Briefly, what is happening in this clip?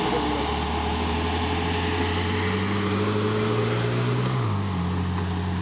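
Ferrari 458 Italia's 4.5-litre V8 pulling away gently at low revs. Its note rises slowly.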